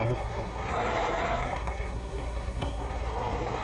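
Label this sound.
waves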